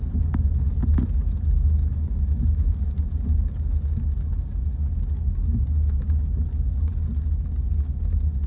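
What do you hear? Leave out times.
A car driving in the rain: a steady low rumble of engine and road noise, with a few faint scattered ticks.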